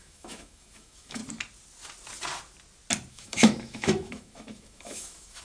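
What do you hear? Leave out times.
Wood strips knocking on a wooden workbench and a one-handed bar clamp being tightened: a run of clicks and knocks.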